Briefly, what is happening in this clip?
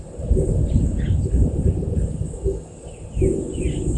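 Wild birds calling in the bush: many short falling chirps.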